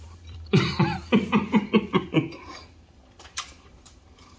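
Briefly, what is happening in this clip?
A man eating steak and voicing approval.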